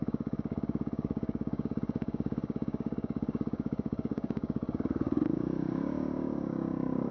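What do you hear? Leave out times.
Dirt bike engine on a trail ride, revving up and down over and over as the throttle is worked and gears change.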